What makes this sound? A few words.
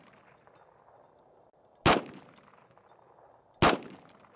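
revolver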